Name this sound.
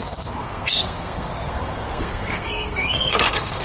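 animal calls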